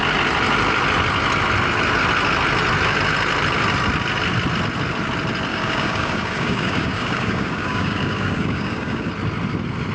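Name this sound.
diesel engine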